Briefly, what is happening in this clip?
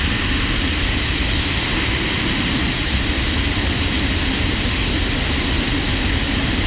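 Wind roaring over a shoulder-mounted camera at track speed on a 2017 Honda Fireblade SP, with the bike's inline-four engine faintly heard underneath.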